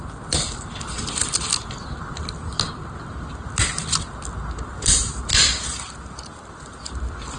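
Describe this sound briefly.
Victorinox Adventurer 111mm Swiss Army knife handled in the hand, its tools opened and closed: a string of sharp metal clicks and snaps at uneven intervals, with light scraping of the blades and tools between them.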